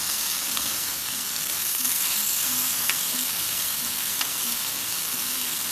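Marinated chicken pieces sizzling steadily on a hot domed grill plate, with a few light clicks of metal tongs turning the meat.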